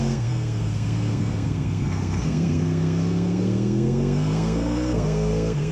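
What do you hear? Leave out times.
2018 Yamaha YZF-R1's crossplane inline-four engine heard on board at racing speed, revving up and down over and over. The pitch climbs under hard acceleration, drops sharply at each upshift, and slides down in long sweeps as the bike slows for corners.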